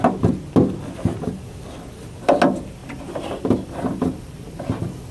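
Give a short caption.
Small close-quarters tubing cutter being turned by hand around a copper water line, scoring the pipe to cut it: irregular light clicks and scrapes from the cutter's wheel and rollers, with a few louder ticks.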